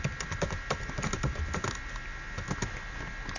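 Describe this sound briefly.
Typing on a computer keyboard.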